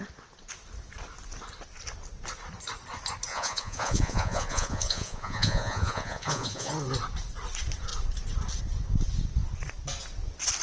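A Rottweiler and a Cane Corso play-fighting: dog growls and vocal noises with scuffling, coming in uneven surges and busiest through the middle, over a low rumble on the microphone.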